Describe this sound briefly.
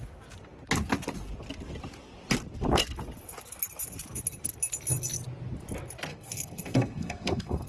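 Car keys and a remote fob jangling in hand, amid clicks and knocks of car and camper doors being handled.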